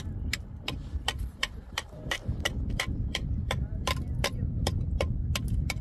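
Rapid, evenly spaced knocking, about three sharp strikes a second, over a steady low rumble.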